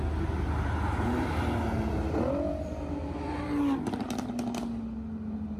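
Nissan GT-R accelerating hard past at full throttle. The engine note climbs, dips and climbs again, and a quick run of sharp exhaust pops and crackles comes about four seconds in. The note then falls away as the car drives off.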